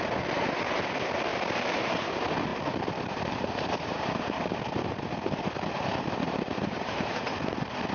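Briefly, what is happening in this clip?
ČSD class 498.1 'Albatros' three-cylinder steam locomotive running with its train, a loud steady mix of working engine and wheels on rail.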